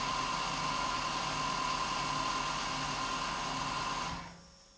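Electric air compressor running with a steady hum and whine, then shutting off about four seconds in, leaving only a faint low hum.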